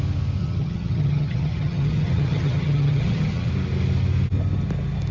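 A steady low mechanical drone with a fast even pulse, from a motor or engine running throughout.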